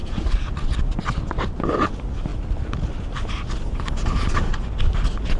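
Footsteps of someone walking, irregular scuffs and taps over a low steady rumble.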